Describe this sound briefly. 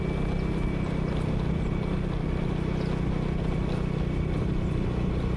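Motorcycle engine running at a steady speed while riding along a lane, a steady hum with road and air noise.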